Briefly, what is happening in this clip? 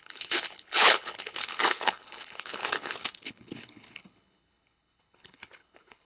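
Foil wrapper of a Pokémon card booster pack being torn open and crinkled as the cards are pulled out.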